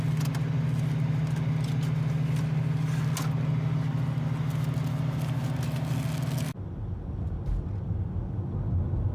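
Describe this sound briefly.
Open vending machine humming steadily while its coin and cash parts are handled.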